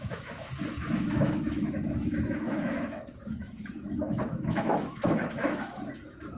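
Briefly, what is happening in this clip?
Bus cabin noise while creeping over a rough, partly unpaved road: the engine running under irregular rattles and knocks from the body and fittings as it bumps along.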